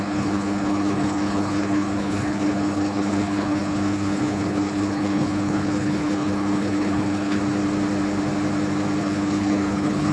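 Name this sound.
machine hum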